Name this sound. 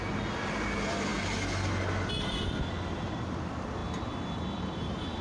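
traffic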